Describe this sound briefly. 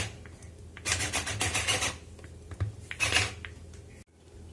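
Hand-powered mini food chopper whirring as its blades chop red onion in the clear bowl.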